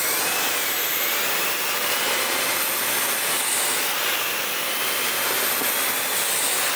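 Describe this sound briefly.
Dyson DC39 canister vacuum running steadily while its wand and floor tool pick dirt up off the floor.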